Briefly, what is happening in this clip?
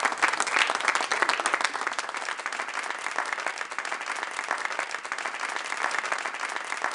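Live audience applauding in many rapid claps.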